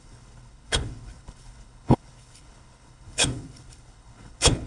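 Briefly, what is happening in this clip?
Sharp metal knocks from the steel ram of a Powerbuilt 5-ton bottle jack being worked down into its cylinder during reassembly.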